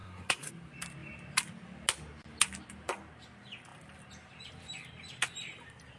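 Wooden mallet pounding chicken meat on a stone slab to beat it into a paste for rista: sharp knocks about twice a second, a pause, then one more knock near the end.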